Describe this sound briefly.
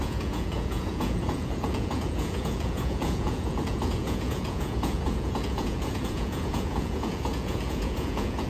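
A New York City subway 6 train of R62A cars running along elevated steel track, the wheels clattering over the rail joints in a dense, steady stream of clicks.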